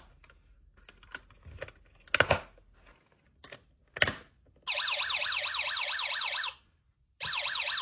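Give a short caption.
Snap Circuits parts being pressed onto the base grid: a run of sharp plastic-and-metal snap clicks.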